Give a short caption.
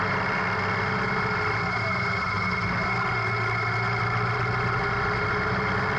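Motorcycle engine running steadily at low speed while under way.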